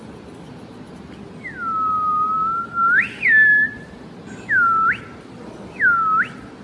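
Human whistling: four sliding notes starting about one and a half seconds in, each dipping low and then swooping sharply up, the first held longest.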